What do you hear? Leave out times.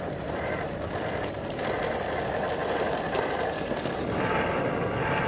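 Traxxas TRX-4 scale RC crawler with a Hobbywing Quicrun Fusion motor driving over loose gravel: a steady grainy crunch of tyres on stones, with a faint motor whine now and then.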